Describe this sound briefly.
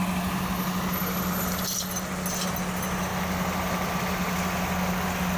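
An engine running steadily with a constant low hum, over a background of general noise.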